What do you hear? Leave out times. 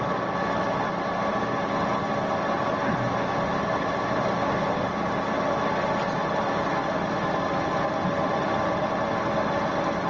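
Metal lathe running steadily with a held gear whine.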